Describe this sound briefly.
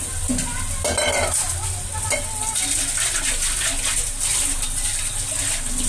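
Vegetables and masala sizzling in a metal kadhai over a gas flame, with a steady hiss.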